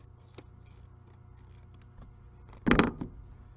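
Scissors snipping the paper edge of a small card in a few quiet cuts, followed about two and a half seconds in by one louder, brief knock.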